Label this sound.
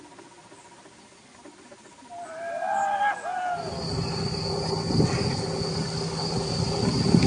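bird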